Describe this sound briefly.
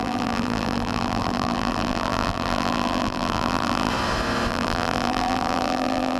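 Yamaha R6's inline-four engine racing hard, heard from on board with wind rush.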